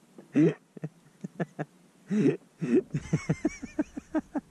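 A man's short wordless vocal sounds, two brief bursts about a second and two and a half seconds in, with a run of light clicks between and after them, about four a second near the middle.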